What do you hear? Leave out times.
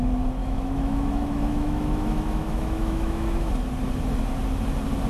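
BMW M2's turbocharged straight-six, tuned to 430 bhp, accelerating through the gears, heard from inside the cabin.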